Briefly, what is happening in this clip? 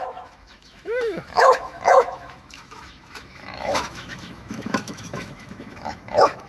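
Pit bull-type dogs barking in short runs of two to four quick, fairly high barks.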